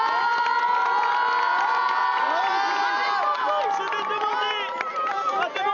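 A crowd of children cheering and shouting in long, high-pitched cries, with scattered claps; the cheering thins out about five seconds in.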